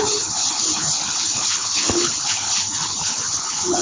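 Steady low hiss of background noise with no distinct event, a short faint tone about two seconds in.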